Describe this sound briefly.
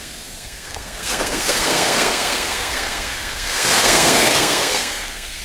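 Ocean surf.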